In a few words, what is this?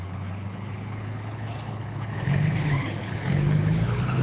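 dump truck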